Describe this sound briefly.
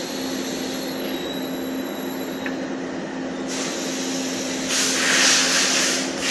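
Machinery running steadily: a constant hum under an even mechanical noise.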